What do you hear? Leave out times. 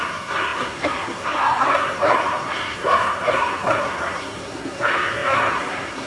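A run of faint, short high-pitched yelping and whining calls, one after another, bending in pitch.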